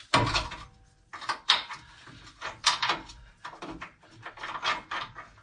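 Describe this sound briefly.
Metal clunks and clicks from working the rear track bar bolt out of a Jeep Wrangler JK's axle mount by hand.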